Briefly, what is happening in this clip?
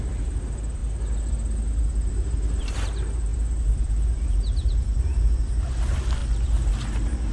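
Footsteps swishing through long grass on a trail, with a steady high-pitched insect trill throughout and a low rumble underneath.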